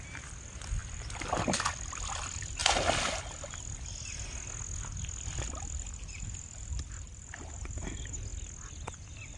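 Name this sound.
water splash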